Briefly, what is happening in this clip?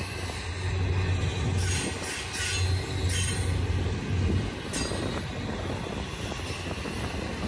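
Double-stack container train's well cars rolling past: a steady rumble of steel wheels on rail.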